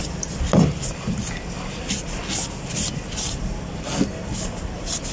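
Microfiber towel rubbing and rustling against a rusty revolver's steel frame as the parts are wiped dry, in short faint strokes. One sharp knock about half a second in.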